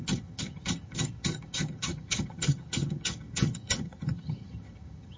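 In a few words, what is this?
ratchet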